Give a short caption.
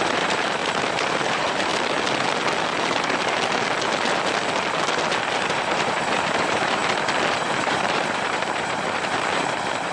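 Helicopter in flight heard at very close range: steady, dense rotor and engine noise mixed with heavy wind rush on the microphone, with a faint high whine running through it.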